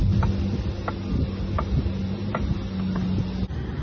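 A tennis ball bounced repeatedly off the strings of a tennis racquet, a light tap about every 0.7 seconds. A low steady hum runs underneath and cuts off shortly before the end.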